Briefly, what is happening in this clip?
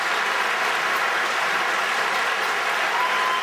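A large theatre audience applauding steadily, a long unbroken round of clapping greeting a guest onto the stage.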